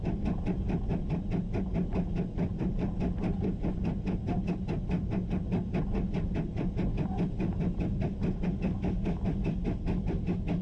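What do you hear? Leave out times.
GWR Grange-class 4-6-0 steam locomotive No. 6880 Betton Grange working along the line, heard from the footplate: its two-cylinder exhaust makes a steady, even run of beats over a constant hiss of steam.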